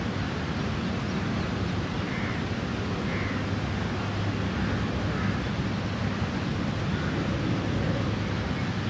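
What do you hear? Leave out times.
Steady outdoor background hiss with a few faint, short, distant bird chirps.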